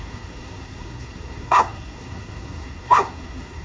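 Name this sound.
puppy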